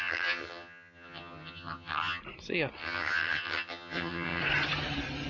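Scattered knocks and water noises as a bass is let go over the side of a kayak. From about three and a half seconds in, a steady low electric hum from the kayak's MotorGuide Xi3 trolling motor.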